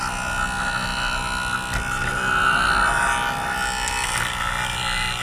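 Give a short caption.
Garden-railway locomotive running along the track, its drive and running gear making a steady mechanical whir with a constant high whine.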